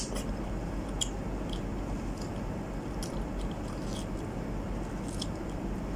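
A person biting and chewing a piece of peeled fruit, with small irregular mouth clicks scattered through, over a steady low hum.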